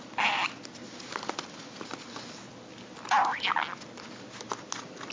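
Budgie chattering softly in two short bursts, about half a second in and around three and a half seconds in, with small clicks as its beak nibbles at a finger.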